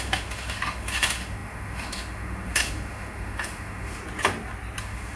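Light, irregular clicks and taps of the Huina 1573 RC dump truck's hollow plastic chassis as its wiring is handled and pulled, with a few sharper clicks, over a faint steady low hum.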